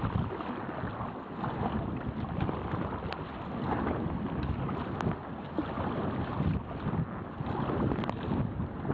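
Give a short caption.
Strong wind buffeting the microphone over rough sea water splashing around a sea kayak, the noise rising and falling in gusts.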